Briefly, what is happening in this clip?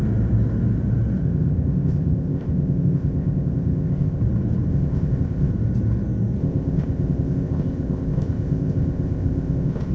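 Jet airliner heard from inside the cabin on its takeoff roll: a steady, loud rumble of engines at high thrust and wheels on the runway, with a few faint clicks and rattles.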